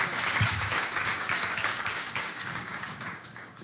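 Congregation applauding, the clapping dying away toward the end.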